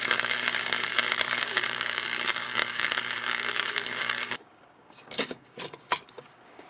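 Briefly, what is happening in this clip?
Wire-feed (MIG) welder arc crackling steadily with a hum under it, in two runs.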